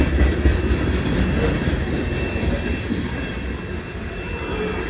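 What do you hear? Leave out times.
Freight train cars rolling past at close range: a steady rumble with the clickety-clack of wheels over rail joints.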